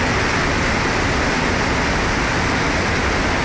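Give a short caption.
Flash-flood torrent of muddy water rushing past, a loud, steady rushing noise.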